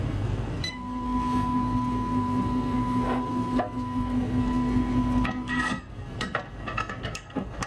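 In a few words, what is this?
3D printer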